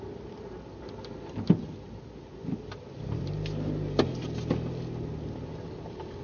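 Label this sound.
car engine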